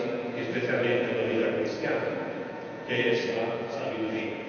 Catalpa Ave, Ridgewood, NY, USA - St. Matthias Church in Ridgewood, NY
Sunday Mass at St. Matthias Church in Ridgewood, NY.
Zoom h6
United States of America, 8 November 2020, ~12:00